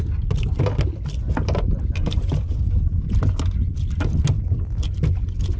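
Irregular sharp clicks and taps, a couple a second, from metal fishing pliers on a coiled lanyard and a freshly hooked small fish on a plastic cooler lid being handled, over a steady low rumble.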